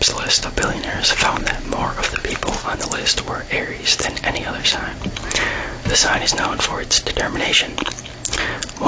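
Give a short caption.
A man whispering close to the microphone, crisp consonants and breaths, with no voiced speech.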